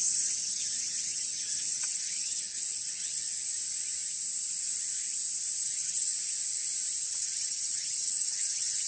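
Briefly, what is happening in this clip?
Chorus of cicadas.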